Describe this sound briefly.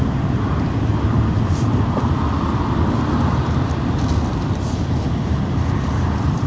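Steady low rumble of a city bus's engine and road noise from inside the moving bus, with the sound of surrounding traffic.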